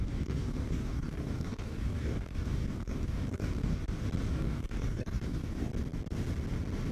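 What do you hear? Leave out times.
Wind rushing over the microphone of a motorcycle ridden at road speed.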